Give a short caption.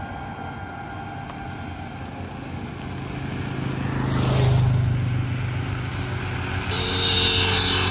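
Road traffic passing one vehicle at a time, each swelling and fading over a low rumble.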